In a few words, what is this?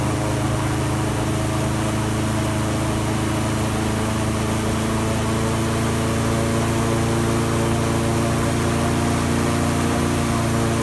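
airboat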